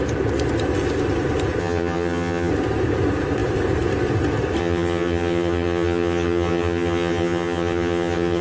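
Steady mechanical hum of a running engine, unchanging in pitch and level, with a few faint ticks.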